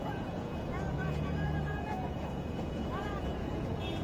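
Steady low engine rumble of a nearby motor vehicle, growing stronger for a second or so about a second in, with scattered background voices.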